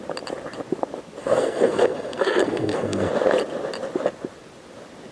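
Clothing and gear rubbing and scraping against a body-worn camera's microphone as the wearer moves, with scattered clicks and knocks; it is loudest in two stretches in the middle and dies down near the end.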